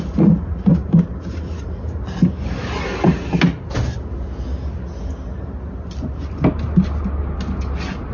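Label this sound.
step stool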